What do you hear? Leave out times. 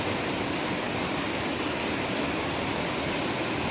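Steady rushing of flowing water, even and unchanging.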